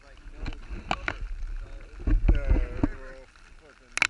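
A few sharp knocks and low rumbling bumps on a kayak as the camera mounted on it is moved, with the heaviest bump about two and a half seconds in.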